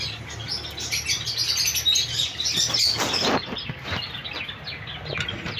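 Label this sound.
dove wings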